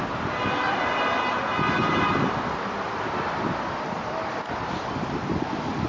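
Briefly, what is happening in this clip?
City street traffic noise heard in several short cuts.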